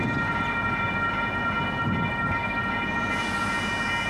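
KiwiRail DC-class diesel-electric locomotive sounding its horn in one long, steady blast, with engine rumble beneath. A hiss comes in about three seconds in.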